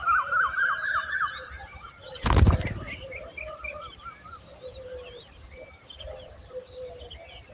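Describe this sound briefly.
Birds calling.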